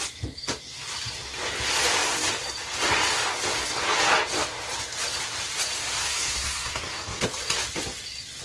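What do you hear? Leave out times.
Soaked sponges squeezed by rubber-gloved hands in a basin of thick suds.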